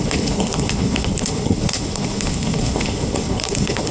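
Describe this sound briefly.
Wood fire crackling: frequent, irregular sharp pops and snaps over a steady low rumble.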